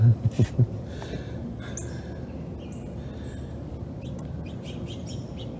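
Wild songbirds chirping in the background: a few short, high chirps about two and three seconds in, over a faint steady outdoor hiss. A few soft handling bumps in the first second.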